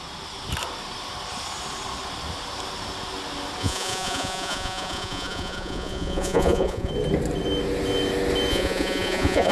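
A Class 172 Turbostar diesel multiple unit running into the platform, growing louder, then its passenger door being opened with the push button: a couple of loud clunks about six and a half seconds in, followed by a steady run of high door beeps.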